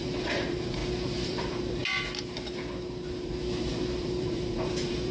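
A steady low hum, with one sharp click and a short ring about two seconds in and a few faint ticks before it.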